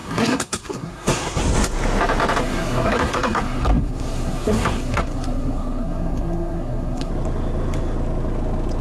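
Mercedes SLK250's engine running at idle, heard inside the cabin as a steady low hum that sets in about one and a half seconds in. Clicks and rustles of handling come before it, and there is a single thump a little later.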